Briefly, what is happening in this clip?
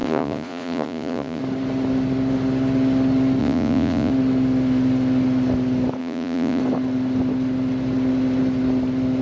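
Small outboard boat motor running at a steady speed, pushing the boat along, with one constant pitch throughout.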